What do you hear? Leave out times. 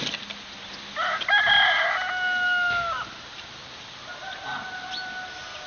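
A rooster crowing.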